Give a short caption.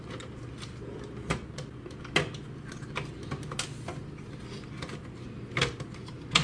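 Irregular clicks and taps of printer parts and wiring being handled and pressed into place, about a dozen sharp knocks spread unevenly.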